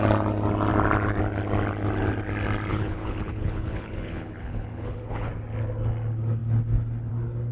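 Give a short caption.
Piston-engined aerobatic biplanes flying overhead, the drone of their engines and propellers sliding down and up in pitch as they pass, climb and dive.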